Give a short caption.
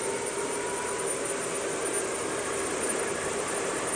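Helicopter turboshaft engine starting and spooling up.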